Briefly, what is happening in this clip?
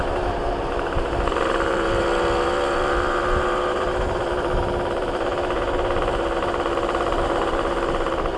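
Modified Yamaha V80 two-stroke engine, fitted with a Kawasaki Ninja R cylinder block and head and an aftermarket exhaust, running under way.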